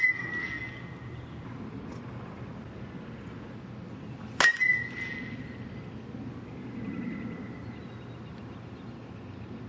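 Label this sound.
baseball bat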